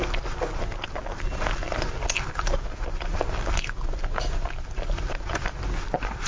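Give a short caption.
Close-up biting and chewing of a soft bun filled with thick matcha chocolate ganache: wet mouth sounds with many small irregular clicks.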